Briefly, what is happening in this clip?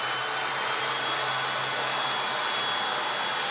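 Cecotec Conga Popstar 4070 H2O cordless stick vacuum running in turbo mode.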